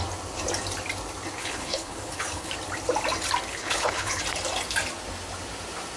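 Watery chicken gravy in a large steel pot: a ladle stirs in fresh mint, coriander and curry leaves, with soft wet sloshing and scattered small pops and clicks.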